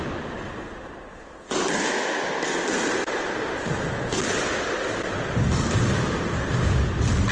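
Squash rally: the ball cracks off rackets and the court walls about once a second, each hit ringing briefly in the enclosed court. Heavier low thumps come about five seconds in.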